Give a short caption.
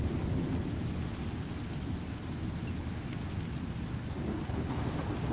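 Thunder rumbling on and on with the steady hiss of rain.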